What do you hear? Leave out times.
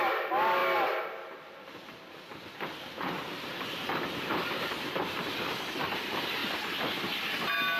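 Baldwin narrow-gauge steam locomotive sounding its steam whistle.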